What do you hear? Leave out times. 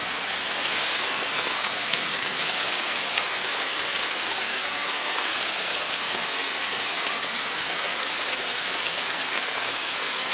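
Steady rain falling with an even hiss.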